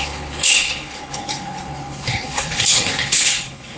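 Sharp clicks and knocks of the metal fittings of a water-rocket cluster launcher being handled and locked into place, about five in all, the loudest one under a second in and another near the end.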